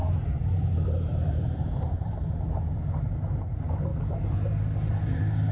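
Motorhome's engine and road noise heard from inside the cab while driving: a steady low drone.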